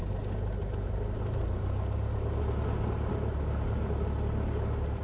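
Cessna 172's piston engine and propeller running steadily just after start-up, heard loud from inside the cockpit.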